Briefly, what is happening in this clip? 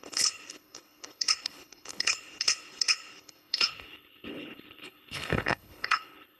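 Hand tools working wood: a string of irregular sharp clicks, snips and taps, about a dozen in all, over a faint steady hum.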